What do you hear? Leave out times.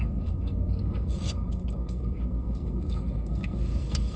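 Steady low hum inside a parked car, with scattered small clicks and rustles of someone eating a sandwich close to the microphone.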